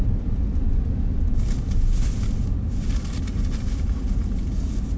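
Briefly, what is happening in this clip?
Car engine and tyre noise heard from inside the cabin while driving: a steady low rumble.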